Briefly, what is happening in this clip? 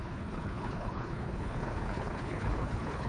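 Steady city traffic and road noise heard from a moving bike, with a low wind rumble on the microphone.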